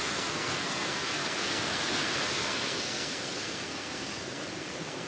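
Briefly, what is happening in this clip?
Large ocean waves crashing against the shore.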